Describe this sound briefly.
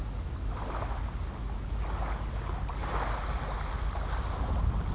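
Wind buffeting the microphone.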